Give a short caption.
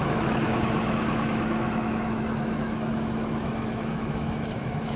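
JCB backhoe loader's diesel engine running.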